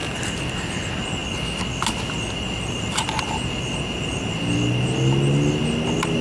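Night insect chorus of crickets or katydids: a steady high-pitched drone with a faint pulsing trill above it. Two sharp clicks sound, about one and a half and five and a half seconds in, and a low hum with several stacked pitches comes in about four and a half seconds in.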